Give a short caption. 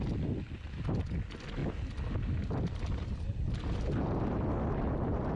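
Riding noise of a hardtail mountain bike descending a dirt singletrack: wind rushing over the camera microphone mixed with tyres rolling and rattling over dirt and leaves.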